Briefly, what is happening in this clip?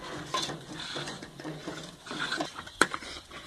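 A French bulldog chewing and dragging a bristle broom across paving stones: irregular clicking, scraping and rattling as the bristles are bitten and the wooden handle knocks and scrapes on the stones.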